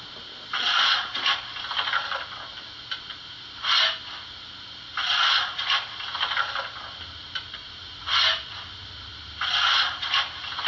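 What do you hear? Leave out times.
Sound decoder of a Märklin BR 44 model steam locomotive, standing still, playing short steam-hiss puffs through its small loudspeaker.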